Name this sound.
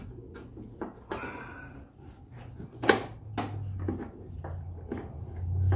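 hand tool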